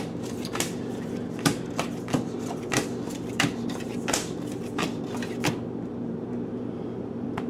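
Tarot cards being shuffled and handled by hand: irregular sharp card snaps and slaps that stop about five and a half seconds in, over a steady low hum.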